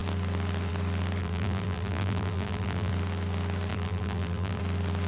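Cessna 172N's four-cylinder Lycoming engine and propeller droning steadily in cruise-like flight, heard inside the cabin, with a steady hiss over the drone.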